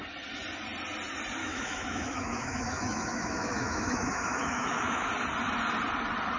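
Model turbine jet engine running as the RC jet taxis past: a loud hiss with a high, steady whine, growing louder about one and a half seconds in as it comes close.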